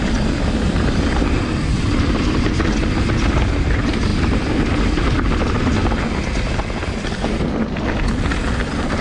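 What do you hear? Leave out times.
Mountain bike being ridden down a dirt trail: a steady rumble of tyres over rough ground with the bike's constant rattling and clattering over bumps.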